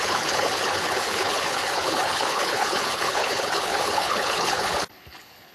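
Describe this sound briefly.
Rushing stream.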